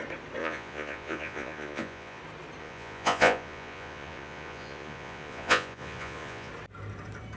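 Large tailor's shears snipping through fabric in a quick, irregular run of cuts. Then come a few sharp knocks, the loudest about three and a half seconds in and another about five and a half seconds in.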